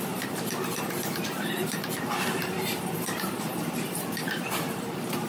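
Irregular light metallic clicks and taps from handling an aluminium mini bike pump and its flexible hose fitted to a tyre valve.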